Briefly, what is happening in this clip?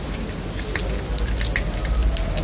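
Two cats eating dry kibble from plates: faint, irregular crunching clicks.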